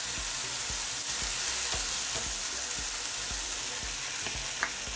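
Chopped onions, curry leaves and freshly added tomatoes sizzling in hot oil in a frying pan, with a steady hiss. A metal spoon stirs them, tapping and scraping the pan at a regular pace.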